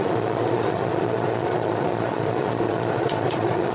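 Steady fan-like room hum, with two brief clicks about a second apart near the end as hands press and adjust a foil sticker on a spiral planner page.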